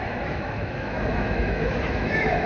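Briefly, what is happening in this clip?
Indistinct voices and murmur echoing in a large gymnasium hall.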